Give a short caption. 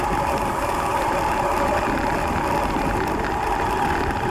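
Traxxas Slash RC car's brushless electric motor and geared drivetrain whining at a fairly steady pitch as the car drives, over a rushing noise, heard from a camera riding on the car.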